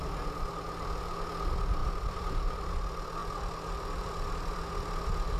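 Excavator diesel engine running steadily: a low rumble with a steady high whine above it.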